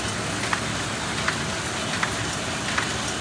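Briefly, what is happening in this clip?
Servo-driven paper shopping bag making machine with a handle-making unit running in production: a steady, dense mechanical clatter.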